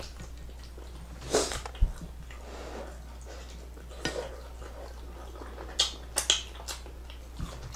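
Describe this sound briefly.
Close-up eating of fried chicken: chewing and crunching with wet mouth sounds and many short crackly clicks, some louder than others.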